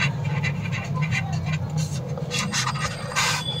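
Pen writing on paper: a quick run of faint, short scratchy strokes as a word is written, over a low steady hum.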